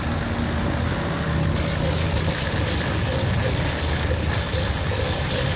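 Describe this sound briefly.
Flexible-shaft rotary buffer running steadily, its spinning wheel grinding against tire rubber to roughen a patch for repair: a continuous motor hum under a rough scraping hiss.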